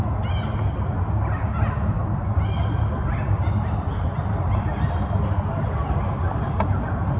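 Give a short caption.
Outdoor forest ambience.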